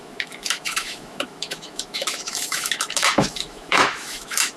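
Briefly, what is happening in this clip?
Trading cards and clear plastic card sleeves handled close to the microphone: irregular crinkling, rustling and snapping as cards are slid, flipped and sleeved.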